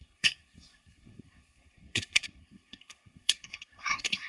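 Several sharp metallic clicks and knocks, irregular and a second or so apart, from metal transmission parts and tools being handled at an aluminium automatic transmission case.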